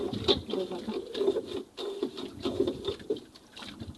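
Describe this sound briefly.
Water lapping and slapping against the hull and bamboo outrigger of a wooden outrigger boat with its engine off, in irregular small slaps.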